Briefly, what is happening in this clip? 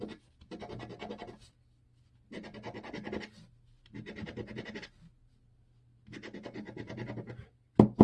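A lottery scratch-off ticket being scratched with a coin-like disc.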